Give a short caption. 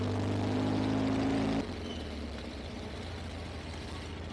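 Motor vehicle engines running in close street traffic: a steady low engine hum that rises in pitch as a vehicle speeds up.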